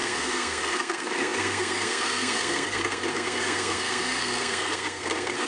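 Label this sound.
blender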